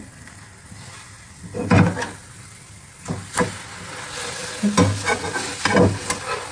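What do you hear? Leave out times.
Mini pancakes sizzling as they caramelize in honey in a frying pan, with a spatula knocking and scraping against the pan as they are turned.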